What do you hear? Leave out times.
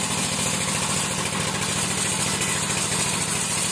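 Large vertical band sawmill running steadily: an unbroken, even machine drone from the saw and its drive.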